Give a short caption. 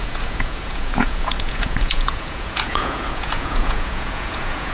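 A few faint, scattered computer mouse clicks over a low room hum.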